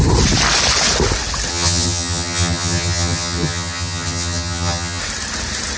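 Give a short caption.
Wind buffeting the microphone while riding a mountain bike, over the steady hiss of tyres rolling on a wet dirt road.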